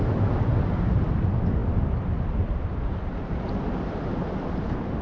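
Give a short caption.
Steady wind rushing over the microphone together with small sea waves lapping.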